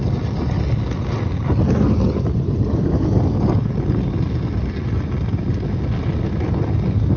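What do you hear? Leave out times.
Brazing torch flame burning with a steady hiss while a filter drier is brazed into the copper refrigerant line.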